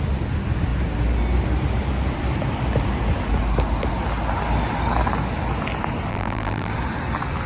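City street traffic: a steady hum of passing cars with a low rumble, and a few brief clicks about halfway through and near the end.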